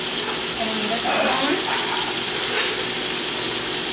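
Corn, sweet peas and tofu cubes sizzling as they fry in a metal pan, a steady hiss, with a single light knock about three seconds in.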